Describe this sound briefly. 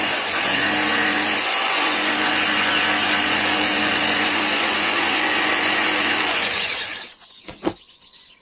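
Corded jigsaw cutting a thin wooden board in three runs.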